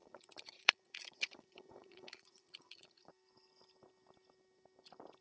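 Handling noise from a plastic headphone earcup being fitted together by hand: irregular small plastic clicks and the rustle of thin wires, with one sharp click about half a second in and a smaller one just after. A faint steady hum lies underneath.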